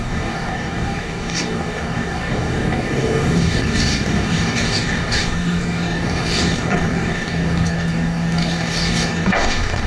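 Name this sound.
vehicle engine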